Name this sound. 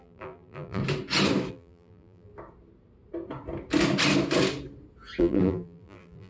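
impact driver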